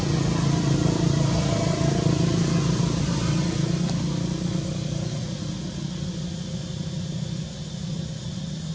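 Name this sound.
vehicle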